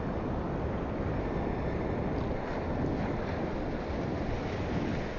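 Waves washing and breaking in shallow surf, a steady rushing, with wind rumbling on the microphone.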